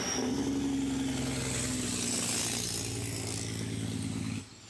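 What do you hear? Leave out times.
Heavy diesel trucks' jake brakes (compression-release engine brakes) in several back-to-back clips, each a loud, low, rapid rattle that stops at an abrupt cut. A faint high whine glides down and back up behind the later clips.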